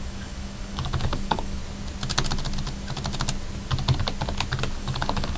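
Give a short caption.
Computer keyboard typing: quiet, irregular keystroke clicks in short runs, with brief pauses between them.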